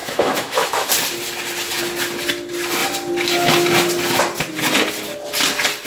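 Irregular clicks, knocks and rustles of hands working with utensils and a cloth at a kitchen counter, with a few soft held notes underneath.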